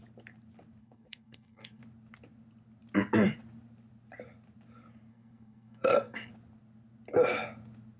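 A man burping three times, about three, six and seven and a half seconds in, with faint mouth clicks between.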